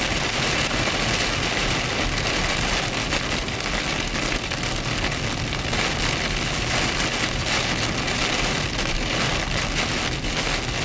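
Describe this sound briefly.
Heavy rain drumming on a car's roof and windshield, heard from inside the cabin while driving, as a dense, steady hiss with road noise beneath.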